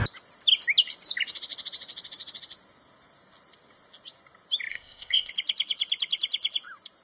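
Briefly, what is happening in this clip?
Birds chirping.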